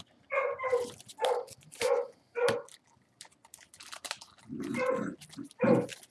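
A dog barking: a run of about five short barks roughly half a second apart, a pause of nearly two seconds, then three more.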